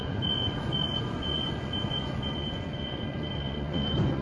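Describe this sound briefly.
Door-closing warning beeps of a Sydney Trains Millennium double-deck electric train.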